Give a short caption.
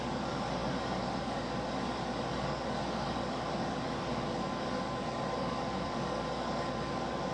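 Skate sharpening machine's grinding wheel running with a steady motor hum.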